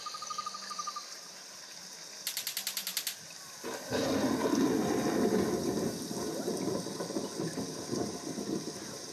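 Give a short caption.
Halloween haunt display going off around a wooden crate.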